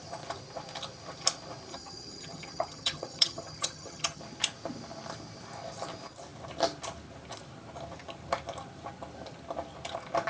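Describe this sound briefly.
Close-miked chewing and wet mouth sounds of someone eating chicken curry off the bone with puri, with many irregular sharp smacks and clicks.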